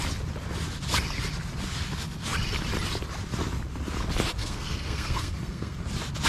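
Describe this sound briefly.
Spinning reel being cranked, retrieving line, with wind rumbling on the microphone.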